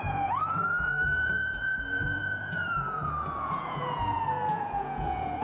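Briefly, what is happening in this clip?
Police car siren in a slow wail.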